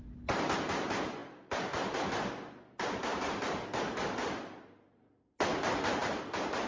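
Pistol fired in rapid strings of shots, four bursts separated by short pauses, starting about half a second in, each shot sharp and echoing off the concrete walls of an indoor range.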